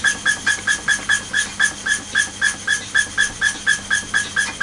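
Philcraft miniature steam beam engine running, giving a regular high-pitched whistling chuff with each stroke, about four a second and slowing a little near the end.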